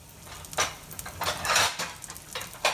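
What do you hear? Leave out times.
Kitchenware clattering and scraping in about five short bursts, over a faint steady sizzle.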